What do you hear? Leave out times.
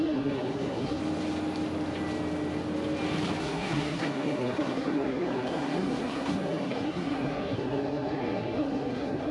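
Prinoth M450s-1600 forestry mulcher on a compact track loader running hard, a steady high whine over the machine's drone. Several times it breaks into louder, rougher grinding as the head chews into brush.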